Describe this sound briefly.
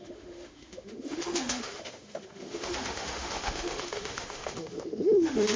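A flock of feral pigeons cooing continuously, a low warbling chorus. Several loud rushing bursts of wing flapping come through it as birds take off and land.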